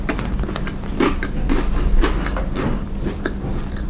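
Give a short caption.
A person biting into an Aldi Plant Menu spicy no-chicken burger and chewing it, with scattered small crunches from the breaded coating.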